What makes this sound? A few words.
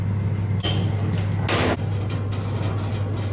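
cake pan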